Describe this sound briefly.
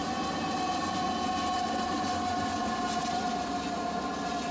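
CPKC freight train rolling steadily past, with the continuous rumble and clatter of wheels on rail.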